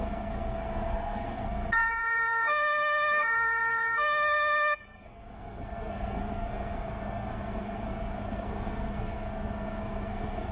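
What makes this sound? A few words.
siren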